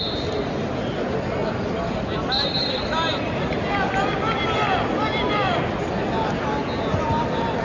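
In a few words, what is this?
whistle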